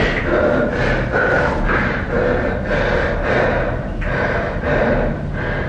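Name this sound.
breathing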